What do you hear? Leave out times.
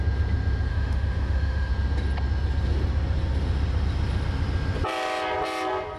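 Amtrak passenger train with a GE P42DC diesel locomotive coming in and passing close.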